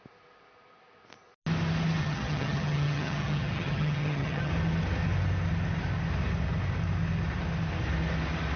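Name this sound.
motorcycle engine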